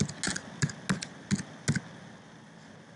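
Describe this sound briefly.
Keystrokes on a computer keyboard: a quick run of key clicks.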